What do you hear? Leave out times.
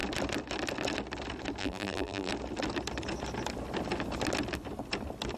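Tramper off-road mobility scooter driving over a rutted chalk track: its tyres crunch and crackle over loose chalk and stones in a dense, continuous clatter over a steady rumble.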